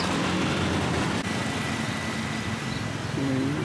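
Open-air market bustle with a motor vehicle engine running close by, and a sharp click about a third of the way in.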